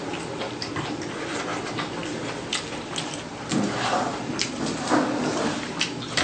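A person chewing a mouthful of bread and soya keema, eaten by hand: soft mouth sounds with scattered small clicks, a little louder about three and a half seconds in and again near the end.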